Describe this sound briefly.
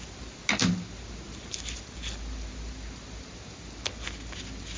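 Small hard-plastic clicks and taps as pear-shaped toy bottles are handled and their caps pulled off.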